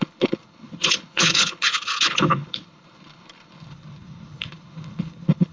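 Barn owl's talons scrabbling and scraping on the sheet-metal roof of a wooden nest box: a scratchy clatter with a couple of knocks, lasting about a second and a half, then a faint click near the end.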